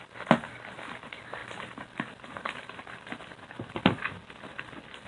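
Fluffy slime made of glue, shaving foam and borax solution being stirred with a spatula in a bowl: faint, irregular sticky crackles and small pops, with two louder ones about two-thirds of half a second in and just past three and a half seconds in. The slime is clumping up and starting to come together as the borax takes hold.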